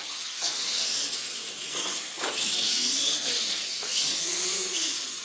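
Radio-controlled monster trucks racing, their motors and drivetrains whining high and rising and falling in pitch as they speed down the track.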